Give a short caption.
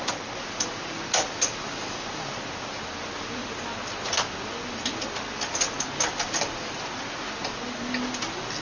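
Small metallic clicks of hand transfer tools and latch needles on a bulky double-bed knitting machine as cable stitches are moved by hand.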